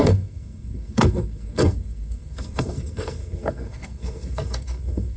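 Handling noise from fitting a car-audio door speaker and its wiring into a plastic truck door panel: three sharp clicks or knocks in the first two seconds, then lighter scattered taps and rubbing.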